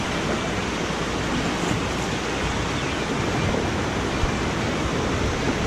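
Creek water flowing and rushing, a steady even rush with no distinct splashes.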